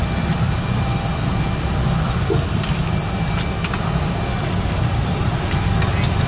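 Steady low roar of a high-pressure gas burner firing under a large steel wok, with a few light clinks of a metal ladle against the wok as the broth is stirred.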